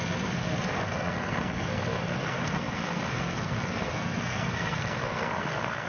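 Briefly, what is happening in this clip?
Mil Mi-8 military helicopter hovering low: a steady, loud blend of main-rotor noise and twin turboshaft engine sound, with a faint high whine held throughout.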